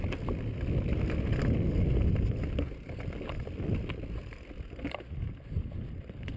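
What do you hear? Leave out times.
A mountain bike rattling down a dirt trail, with wind rumbling on the bike-mounted camera's microphone and sharp knocks as the bike hits roots and bumps.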